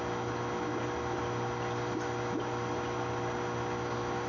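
Steady hum of aquarium equipment with water trickling, and a couple of soft drips, the clearest about two and a half seconds in.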